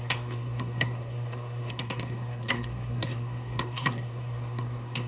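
Light, irregular clicks and ticks of a caliper windback tool turning a rear brake caliper piston, as it is spun back into the caliper by hand, over a steady low hum.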